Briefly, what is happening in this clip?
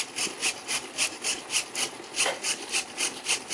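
A pen-plotting delta robot drawing with a felt-tip pen on card.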